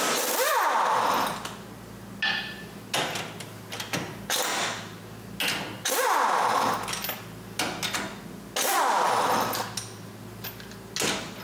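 Pneumatic impact wrench spinning lug nuts off a front wheel hub in three short bursts, at the start, about six seconds in and about eight and a half seconds in. Short metallic clicks come between the bursts, over a steady low hum.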